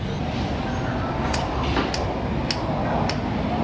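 Regular light ticks, a little under two a second, over a steady background noise.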